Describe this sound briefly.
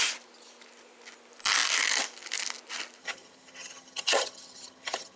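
A knife blade slicing through dense red closed-cell foam, giving crunching, tearing noises.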